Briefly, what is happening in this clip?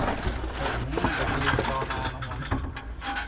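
Rapid clicking and rattling of hand work on PV module mounting hardware and cables.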